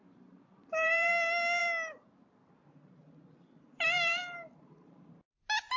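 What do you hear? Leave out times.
Cat meowing.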